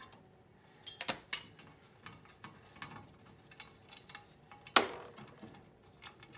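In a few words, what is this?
ratchet wrench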